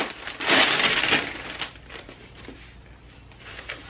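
Packaging crinkling and rustling as clothes are taken out of a subscription box. There is a loud burst at the start and a longer one over the first second and a half, then lighter rustles.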